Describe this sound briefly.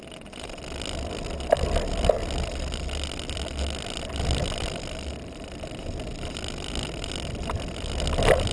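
Libre Vmax kite buggy running fast over firm beach sand: a steady low rumble from its wide balloon tyres and wind on the mounted microphone, with irregular sharp knocks and rattles from the frame.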